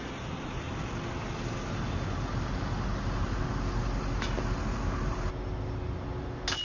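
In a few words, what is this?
road traffic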